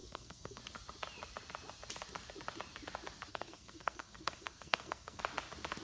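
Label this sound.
horse hooves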